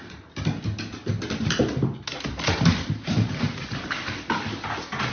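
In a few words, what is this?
dog claws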